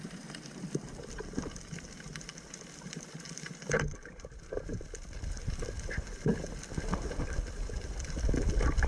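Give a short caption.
Water sloshing and splashing, with a few sharp knocks.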